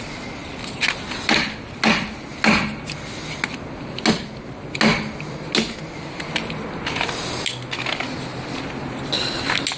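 CRKT Ikoma Seismic folding knife striking a wooden plank: about ten sharp, irregularly spaced knocks as the blade is driven into the wood to test its Deadbolt lock, followed by a few lighter clicks near the end.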